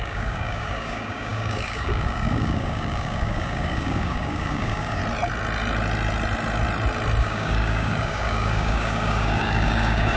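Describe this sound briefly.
Fiat 640 tractor's four-cylinder diesel engine running steadily under load as it pulls a Raja hal plough through the soil.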